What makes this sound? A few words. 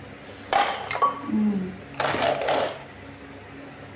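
ice cubes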